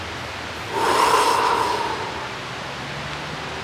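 A man's long forced exhalation, a breathy whispered sound that starts about a second in and fades out over about a second: the voiced breath of the third qigong healing sound, the one for the stomach.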